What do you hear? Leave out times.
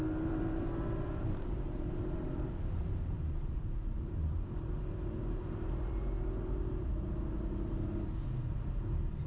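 Audi RS 4 Avant's biturbo V6 under hard acceleration on a track, rising in pitch and dropping back at each upshift.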